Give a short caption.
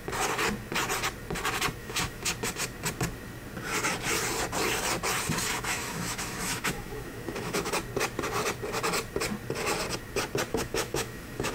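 Fingernails scratching and tapping on a small thin cardboard carton: a faint, quick run of short scratchy strokes.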